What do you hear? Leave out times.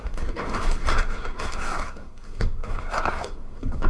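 Foil-wrapped trading card packs crinkling and rustling as they are pulled out of a cardboard box and stacked, with cardboard scraping and an irregular run of small clicks and taps.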